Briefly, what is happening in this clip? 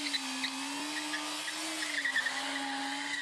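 Yamaha FZR250 inline-four engine held at high revs, the pitch wavering a little with the throttle.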